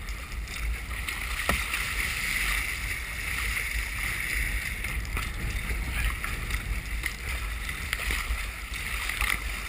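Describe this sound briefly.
Wind buffeting the camera microphone over steady splashing and rushing of choppy waves against a sea kayak's hull and paddle.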